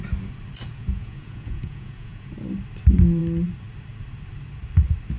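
Two short, wordless hums from a man, one at the start and one about two and a half seconds in. Between them comes a single sharp click of a computer keyboard key about half a second in, with a few faint knocks of typing.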